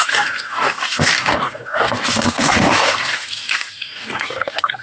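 Irregular splashing and sloshing of shallow muddy water, heaviest from about one to three seconds in.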